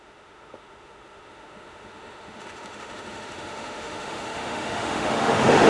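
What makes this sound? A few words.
freight train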